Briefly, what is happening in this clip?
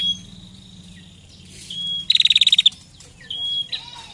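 Female prenjak giving its 'ngetir' call.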